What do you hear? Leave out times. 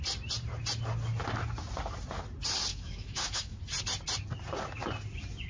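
Cleaning a front brake caliper bracket: a long stretch of small scraping and rubbing strokes.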